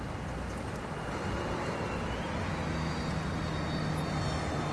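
Steady outdoor vehicle engine and traffic rumble. A faint high whine steps up in pitch about halfway through, and a low engine hum comes in soon after.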